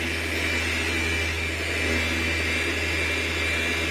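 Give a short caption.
Festool Rotex RO 150 random-orbit sander running under load with a dust extractor drawing through its hose, stripping an old stained finish to bare wood.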